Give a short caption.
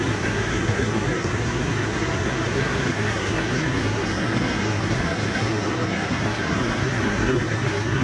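Sawmill machinery running steadily: a loud, even mechanical drone with a low hum, from the log carriage and its saw line in operation.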